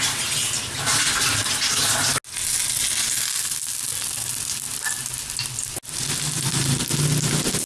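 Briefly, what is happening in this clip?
Oil sizzling in a nonstick pan as an egg-dipped bread slice fries, the sizzle cutting off and starting again abruptly several times.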